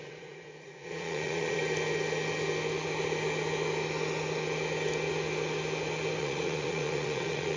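A steady machine whir over a constant low electrical hum; the whir comes in about a second in and holds level.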